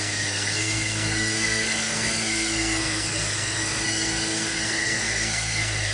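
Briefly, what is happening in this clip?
Small Silverlit RC toy helicopter flying.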